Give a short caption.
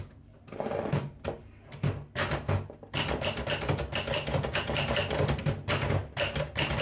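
Vendex 250 manual portable typewriter being typed on.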